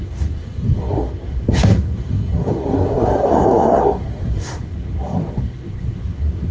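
Sharpie fine-tip pen drawing on paper: short scratchy strokes, with a longer stroke from about three to nearly four seconds in. A single sharp tap, the loudest sound, comes about one and a half seconds in.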